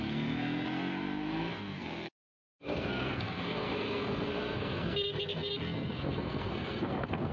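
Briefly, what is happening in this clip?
Motorcycle engine pulling away, its pitch rising in repeated sweeps through the gears. After a brief cut.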